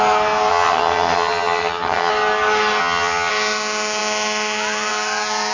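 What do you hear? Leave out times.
Fire truck sirens wailing, their pitch falling slowly and swooping back up in long sweeps, more than one at a time.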